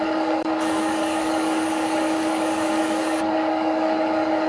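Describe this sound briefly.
Simulated CNC lathe spindle running at a steady speed, a loud hum with a strong steady tone.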